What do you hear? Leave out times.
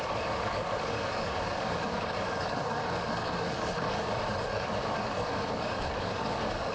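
Segway X260 electric dirt bike ridden along a sandy forest trail: a steady rush of wind on the camera mixed with tyre and drivetrain noise.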